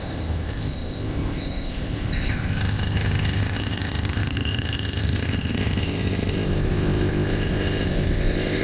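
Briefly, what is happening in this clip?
Motorbike riding through town traffic.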